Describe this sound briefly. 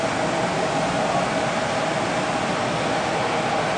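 O-gauge model freight train, pulled by a Weaver GE U25B locomotive, running on three-rail track: a steady rolling noise of metal wheels on rail and the locomotive's motor.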